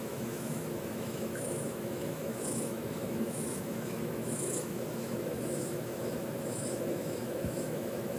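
Scottish Straight cat purring steadily while its belly is stroked, with short faint high hisses about once a second.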